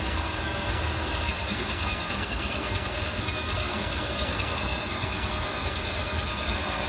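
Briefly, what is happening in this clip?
Electric drain auger running steadily, its motor spinning the cable through a kitchen drain line clogged with grease.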